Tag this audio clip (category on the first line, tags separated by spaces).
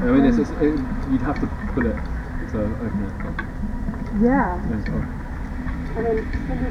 Soundscapes > Nature
alice-holt-forest nature modified-soundscape natural-soundscape field-recording soundscape weather-data phenological-recording Dendrophone raspberry-pi artistic-intervention data-to-sound sound-installation